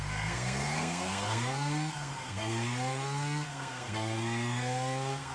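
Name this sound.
scooter engine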